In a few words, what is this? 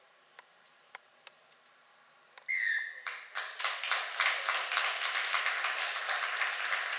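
whistle and applause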